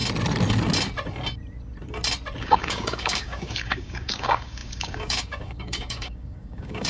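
Irregular light clicks, clinks and knocks of a handmade miniature concrete mixer as its drum is tilted on its pivot by hand and wet cement is poured into a small metal wheelbarrow, with one sharper click about two and a half seconds in.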